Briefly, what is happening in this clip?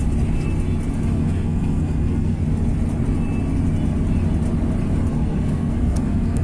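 Coach bus on the move.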